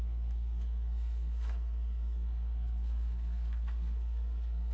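Steady low hum, unchanged throughout, with a few faint rustles as the foam model fuselage is handled.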